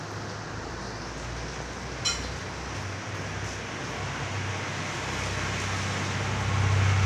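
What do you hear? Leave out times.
Heavy rain falling steadily on the street and shop front, a continuous hiss.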